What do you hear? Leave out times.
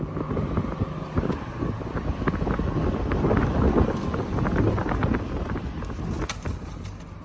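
Ford Ranger Raptor pickup with a 3.0-litre petrol V6, driving through sand with a steady low engine rumble.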